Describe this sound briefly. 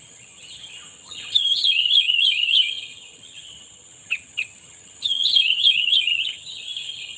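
Cucak rumbai tungging calling over and over.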